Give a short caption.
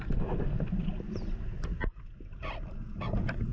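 Muffled underwater sound heard through a camera housing during a freedive: water rushing and gurgling with irregular low thumps.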